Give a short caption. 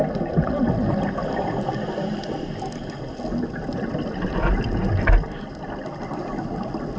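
Underwater scuba ambience: a diver's regulator breathing, with rumbling, bubbling exhalations swelling a few times over a steady wash of water noise.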